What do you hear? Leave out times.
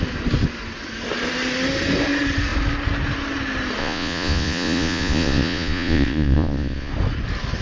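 Pit bike engines running at speed on track, their drone wavering up and down in pitch through the corners.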